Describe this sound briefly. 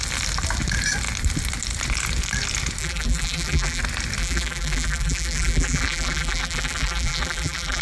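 Breaded spadefish fillets frying in butter in a nonstick pan: a steady sizzle dotted with many small pops and crackles.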